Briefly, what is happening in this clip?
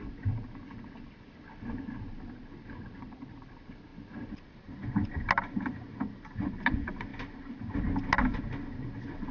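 Low, uneven rumble of a sportfishing boat on choppy water.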